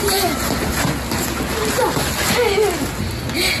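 A child's high-pitched voice, too indistinct to make out words, with a few sharp taps in between.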